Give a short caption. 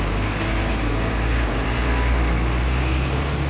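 Busy city street traffic: heavy vehicle engines running close by over a steady road rumble.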